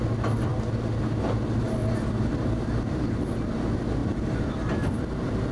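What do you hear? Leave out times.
Diesel railcar heard from the driver's cab while under way: a steady low engine drone.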